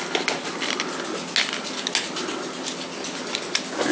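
Plastic case of a Cortex quartz clock movement being wiggled apart by hand, its snap-fit lid giving a few small, sharp plastic clicks: the loudest about one and a half seconds in and just after two seconds, another near the end.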